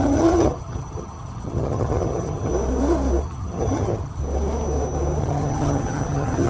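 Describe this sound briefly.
Electric motor and shaft-drive gearing of a 1:10 scale RC rock crawler whirring as it crawls over rocks, the pitch wavering up and down with the throttle.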